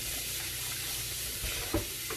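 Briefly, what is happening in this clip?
Kitchen faucet running into a plastic bowl of water in a stainless steel sink while hands rub and splash raw chicken pieces. A few short sharp sounds stand out from the steady running water.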